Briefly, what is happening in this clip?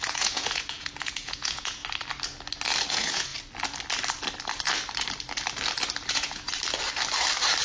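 Plastic wrapper of a Topps baseball card fat pack crinkling as it is torn open and handled.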